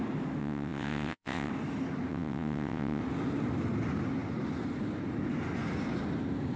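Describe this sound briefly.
Double-stack intermodal freight train rolling past: a steady heavy rumble of wheels on rail, with irregular clacks from the cars going by.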